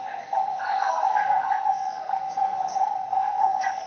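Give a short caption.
A single sustained note held at one steady pitch.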